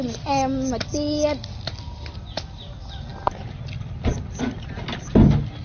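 A girl's voice speaking briefly at the start, then a few soft clicks and knocks, and a loud, deep thump about four and a half seconds in.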